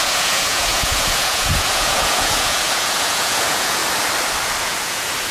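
A 100-metre waterfall crashing into its rock plunge pool: a steady, even rush of falling water.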